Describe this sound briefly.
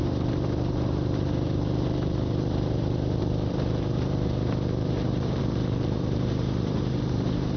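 Inside a car cruising at a steady highway speed: a steady drone of engine and tyre noise with a few fixed low hum tones, unchanging in pitch and level.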